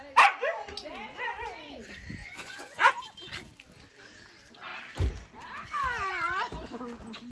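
Farm dogs barking and yipping excitedly around an arriving car, with two sharp barks, one near the start and one about three seconds in, amid excited voices. A low thud comes about five seconds in.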